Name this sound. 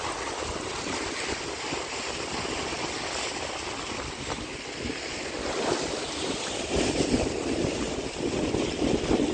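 ocean waves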